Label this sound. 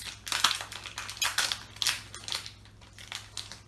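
card pack wrapper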